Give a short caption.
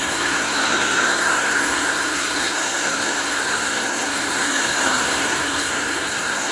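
Electric blower running steadily with a rush of air and a constant hum, used to blow or draw dust out of a tractor cab air filter element.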